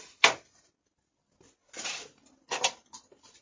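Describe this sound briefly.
Tongue-and-groove timber boards being handled and laid down: irregular wooden knocks, rubs and scrapes.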